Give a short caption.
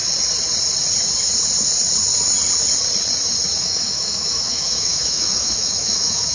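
Chorus of insects singing: a steady, high-pitched trilling made of several overlapping voices that swell and fade in turn.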